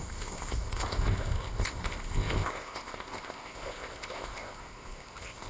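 Wind rumbling on the microphone, easing off about two and a half seconds in, over water lapping against shoreline rocks, with a few sharp clicks.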